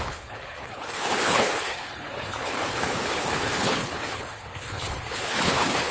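Small waves breaking and washing up on a sandy shore, swelling and fading about four times.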